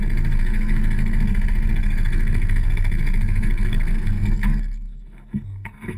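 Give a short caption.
ATV (quad bike) engine running steadily while the quad stands still.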